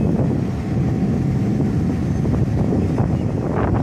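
Rumble and irregular clanking of a diesel-hauled passenger train's coaches rolling slowly along a station platform track, with a faint steady whine from about half a second in and wind on the microphone.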